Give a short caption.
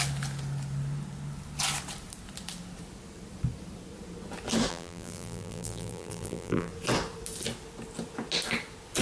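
Thick white slime being squeezed, stretched and poked by hand, making irregular sharp clicks and pops as air pockets burst, a dozen or so over the stretch.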